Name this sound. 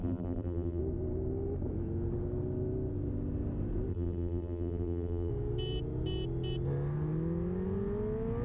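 motorcycle engine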